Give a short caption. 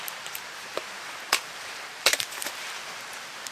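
Wood being chopped.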